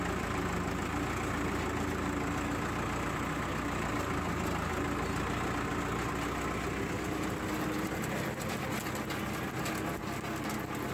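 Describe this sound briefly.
Tractor engine running steadily under load while pulling a potato digger, with the digger clattering as it lifts soil and potatoes.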